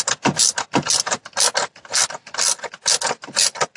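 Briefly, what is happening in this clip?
Ratchet wrench clicking as it turns the forcing screw of a gear puller drawing a stuck AC compressor clutch pulley off its shaft.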